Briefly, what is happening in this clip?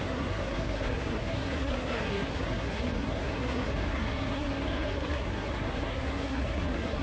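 Liebherr 924 Litronic long-reach excavator running steadily while it dredges.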